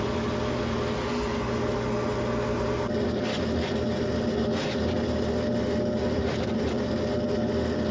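Steady hum of an electric motor running, with faint clicks in the second half.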